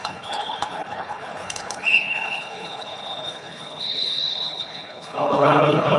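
Arena hall ambience from a multi-mat wrestling tournament: scattered clicks and knocks, with several high, steady whistle tones, one lasting about three seconds. A man's voice comes in near the end.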